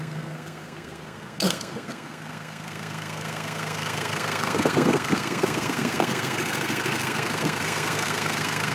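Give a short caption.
Mercedes OM604 2.2-litre four-cylinder diesel idling steadily.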